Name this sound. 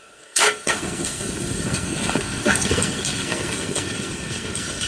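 bow shot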